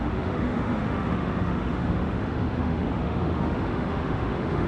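Jet engines of an Airbus A319 running with a steady, even rumble as the airliner rolls out on the runway after touchdown.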